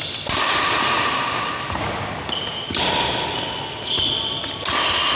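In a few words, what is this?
badminton racket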